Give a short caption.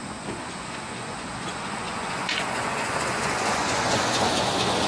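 A vehicle passing by.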